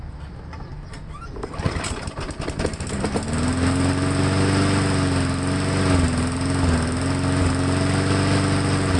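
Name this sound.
lawn mower engine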